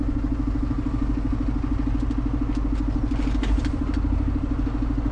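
Iveco Eurocargo lorry's diesel engine idling steadily at a standstill, with an even, rapid pulse. A few faint clicks come around the middle.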